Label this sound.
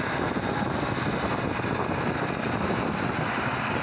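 tractor engine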